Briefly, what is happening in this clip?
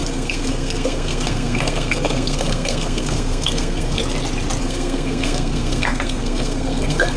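Sweet white wine pouring from a glass bottle into a pot of snow crab legs and liquid: a steady splashing pour with scattered small drips and ticks.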